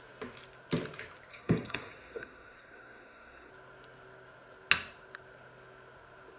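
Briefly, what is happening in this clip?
Metal ladle clinking and scraping against a stainless steel pot and a ceramic plate while serving wet vegetable stew, with soft slops of liquid.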